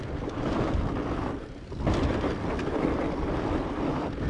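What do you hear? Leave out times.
Rocky Mountain Blizzard fat bike riding over a packed-snow trail: a continuous rumble of the wide studded tires rolling through snow, with wind noise on the microphone and a few brief lulls.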